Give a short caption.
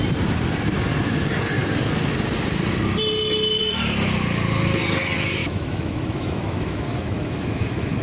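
Street traffic noise with vehicle horns honking.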